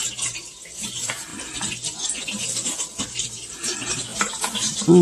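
Chef's knife dicing partly frozen chicken breast on a wooden cutting board: irregular knocks of the blade against the board over a steady hiss of butter sizzling in a skillet. About five seconds in, a loud pitched hum begins.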